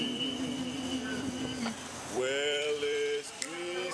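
Men's voices singing a cappella in harmony: a long low note held with vibrato breaks off about two seconds in, then new notes glide up into a held chord.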